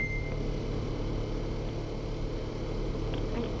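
Motorcycle engine running with a steady low hum under a rushing noise, cutting in abruptly.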